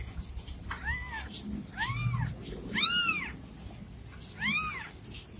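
Newborn kittens mewing: four short, high-pitched mews, each rising and then falling in pitch, the loudest about two and a half seconds in.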